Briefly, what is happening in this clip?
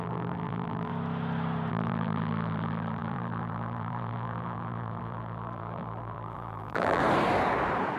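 Subaru car passing at speed.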